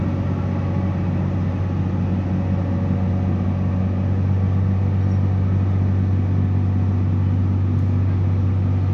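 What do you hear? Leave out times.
Tata Hitachi 200-class crawler excavator's diesel engine running steadily as the machine works itself down off a low-bed trailer.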